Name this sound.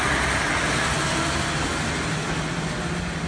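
diesel railcar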